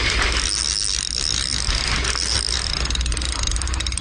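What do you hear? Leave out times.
Spinning reel being cranked to retrieve a lure, its gears giving a rapid mechanical ticking.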